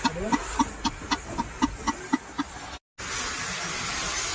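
A run of short, sharp clicks, about four a second, then a steady, louder hiss from an oxy-fuel cutting torch flame cutting into a rusty steel pipe, starting about three seconds in.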